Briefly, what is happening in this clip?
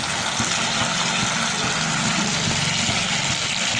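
Chopped onions, tomatoes and cashews with cumin seeds sizzling steadily in hot oil in a nonstick wok. A spatula clicks and scrapes against the pan now and then.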